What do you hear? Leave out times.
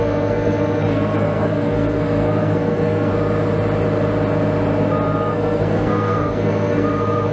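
Heavy diesel engine running steadily with a deep, even drone, while a vehicle's reversing alarm beeps repeatedly at a high pitch, stopping and starting again several times.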